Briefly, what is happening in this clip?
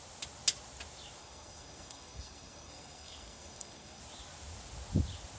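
Tobacco pipe being lit and puffed: scattered faint sharp clicks and a few soft low puffs, over a steady faint high whine in the background.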